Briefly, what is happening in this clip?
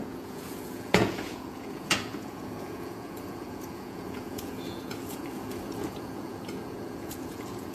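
Metal cookware clinking and knocking as a metal bowl and utensil meet a cooking pan.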